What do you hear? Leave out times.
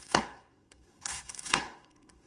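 Chef's knife slicing through a head of green cabbage onto a plastic cutting board: a few slow, spaced strokes, each a crisp crunch ending in a tap against the board.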